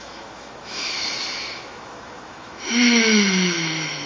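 A woman breathes in, then about two and a half seconds in lets out a long sigh with a voiced tone that falls in pitch.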